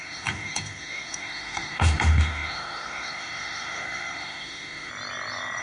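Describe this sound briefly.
Night-time nature ambience of frogs croaking in a steady chorus.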